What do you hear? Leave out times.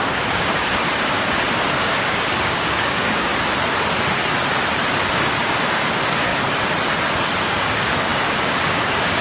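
Shallow, rocky river flowing fast over stones and small rapids: a steady, unbroken rush of water.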